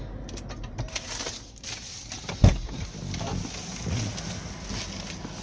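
Driver's door of a Toyota Land Cruiser being opened from inside as the driver climbs out: clicks and rustling of handling, with a single loud thud a little under two and a half seconds in.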